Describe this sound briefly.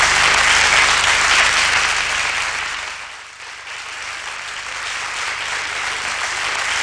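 Audience applauding after a live performance.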